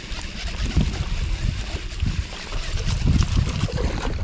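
Water lapping and splashing around a small fishing boat over a low, irregular rumble.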